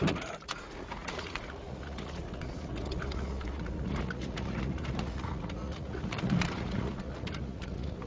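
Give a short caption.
Car driving fast on a dirt and gravel trail, heard from inside the cabin: a steady low rumble of engine and tyres with a constant patter of gravel and grit striking the body.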